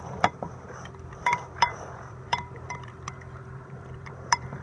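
Metal spoon stirring a thin chilli-lime dipping sauce in a glass bowl, clinking against the glass about half a dozen times at irregular intervals, some clinks ringing briefly.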